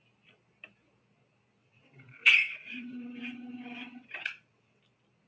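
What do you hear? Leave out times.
A short non-speech vocal noise from a man.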